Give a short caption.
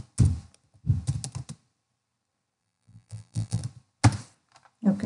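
Typing on a computer keyboard: several short bursts of keystrokes with silent pauses between them.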